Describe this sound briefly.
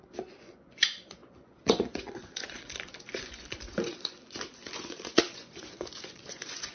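Plastic shrink wrap being cut and peeled off a cardboard box.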